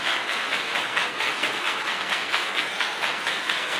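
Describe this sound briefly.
A crowd clapping in a steady, even rhythm to cheer a man being honoured with a garland and shawl.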